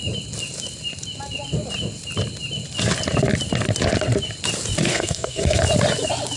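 Charcoal grill fire with a wire rack: a run of sharp crackles and clattering knocks, busiest from about two and a half to five and a half seconds in. Under it a faint high chirp repeats about three times a second.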